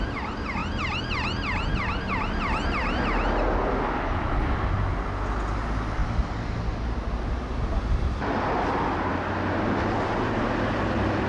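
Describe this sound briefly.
Fire engine sirens.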